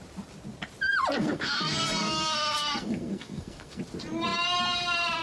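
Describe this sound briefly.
Zwartbles lambs bleating over and over.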